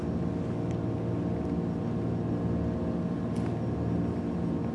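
A steady mechanical hum holding several constant tones, with a few faint ticks.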